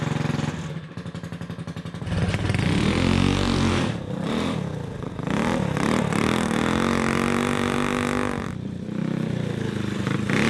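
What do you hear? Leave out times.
Hot-rodded single-cylinder four-stroke go-kart engine (billet flywheel and rod, 265 hot cam) revving up and down several times.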